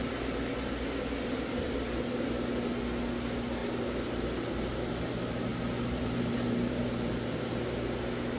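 A 175 rpm single-disc rotary floor machine running steadily, its motor giving a constant hum as the pad scrubs thick carpet.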